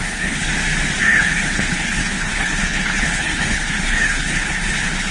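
Steady rushing hiss of the waterfall, with a bird giving two short calls, about one and a half seconds in and again near the end.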